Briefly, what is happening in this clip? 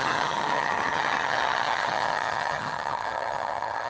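Class 37 diesel locomotive with an English Electric V12 engine passing through.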